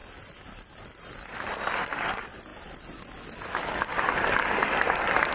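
Large stadium crowd applauding, a dense patter of clapping that dips twice for about a second each.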